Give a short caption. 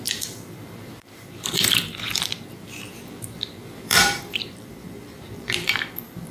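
Boiled potato sticks being scooped with a wire-mesh skimmer and tipped into a glass bowl: a string of short wet splashes, soft knocks and clinks of the skimmer.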